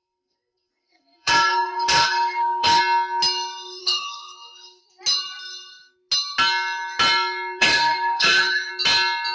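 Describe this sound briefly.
Hanging metal temple bell rung by pulling its rope.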